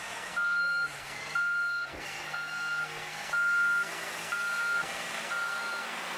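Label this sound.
wheel loader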